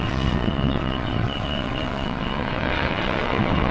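Steady outdoor background rumble, like road traffic, with a faint quick high chirping repeated several times a second over it.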